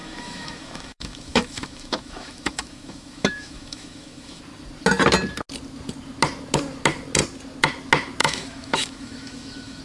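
Kitchen knife cutting fish on a thick round wooden chopping board: scattered knocks of the blade on the wood, a short flurry about five seconds in, then a run of about eight sharp chops, roughly three a second.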